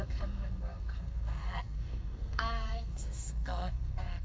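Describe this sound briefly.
A woman talking inside a moving car, over the steady low rumble of the car's engine and road noise in the cabin.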